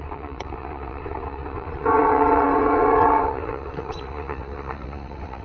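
Locomotive air horn sounding one blast of about a second and a half, a chord of several tones, about two seconds in, over a steady low rumble of the train.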